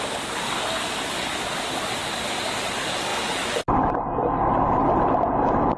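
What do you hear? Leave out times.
Water running and bubbling in fish-hatchery tanks as a steady rush.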